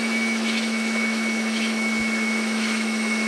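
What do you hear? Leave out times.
Handheld electric air blower running with a steady motor hum and whine over rushing air, blowing out a washed laptop cooling fan and its motor.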